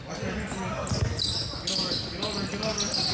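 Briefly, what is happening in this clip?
A basketball thudding on a hardwood-style gym court.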